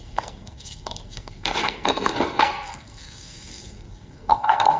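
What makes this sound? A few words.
foam beads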